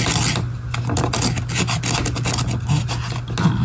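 Yellow felt-tip marker scratching on a small textured canvas in many quick short strokes as it colours in a flower's centre, faintly.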